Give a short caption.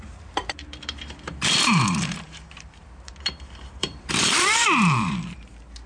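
Hand-tool work on a car's front wheel: clanks, knocks and two loud scraping sounds that slide down in pitch as the wheel is taken off.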